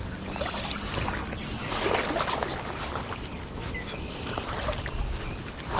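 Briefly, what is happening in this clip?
Footsteps crunching through dry grass and leaf litter with clothing rustling, in irregular bursts, over a low rumble of wind on the microphone.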